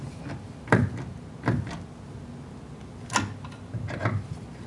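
Hand screwdriver tightening the screws of a storm door closer's metal mounting bracket: about four sharp metal clicks at uneven spacing as the bit turns in the screw heads.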